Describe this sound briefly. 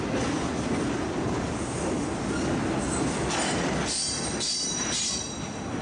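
CSX double-stack intermodal freight train's well cars rolling past at speed, a steady rumble and clatter of steel wheels on the rails.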